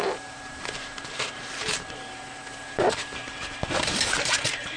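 Handling noise from a canvas being moved about: rustling with a few sharp knocks, loudest at the start, about three seconds in, and again around four seconds, over a faint steady hum.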